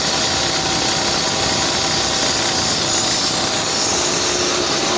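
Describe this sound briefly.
Diesel walk-behind concrete floor saw running under load, its engine droning steadily while the blade wet-cuts into a concrete slab with a gritty hiss.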